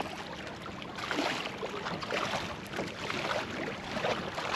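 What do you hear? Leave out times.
Sea water splashing and lapping against the side of a small boat while a hooked bass splashes at the surface alongside, with wind buffeting the microphone.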